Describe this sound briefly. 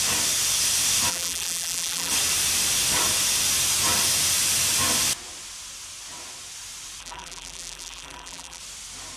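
Steam hissing steadily from the front of a PKP Pt47 steam locomotive, around its cylinders, with a faint regular beat underneath.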